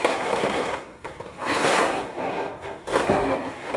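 Latex balloons rubbing and squeaking against one another as hands push and tuck them into a balloon garland, in three stretches with short pauses between.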